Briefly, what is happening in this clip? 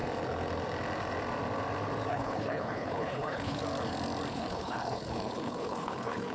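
Several micro sprint car engines running together at low speed under caution, their many overlapping notes rising and falling a little.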